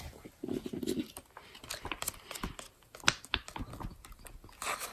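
A comic book's page being flipped back and forth by hand for a Flip-O-Rama, with papery rustles and irregular small taps and flaps.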